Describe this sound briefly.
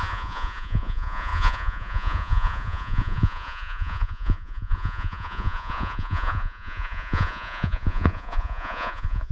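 Skis sliding and scraping over packed snow on a downhill run, with a continuous hiss and occasional sharp knocks. Wind buffets the camera's microphone throughout as a steady low rumble.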